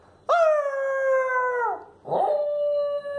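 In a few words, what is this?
dog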